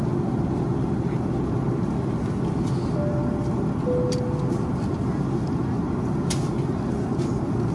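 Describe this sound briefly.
Cabin noise of an Airbus A330-200 with Pratt & Whitney PW4000 turbofans in flight: a steady, deep rush of airflow and engine noise at an even level.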